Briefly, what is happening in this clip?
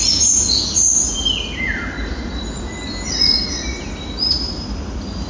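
Several songbirds singing at once, a continuous chorus of short overlapping whistled and chirping phrases, some sliding downward in pitch.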